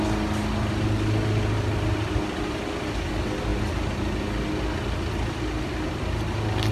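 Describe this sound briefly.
A steady low mechanical hum with a few held tones above it that swell and fade.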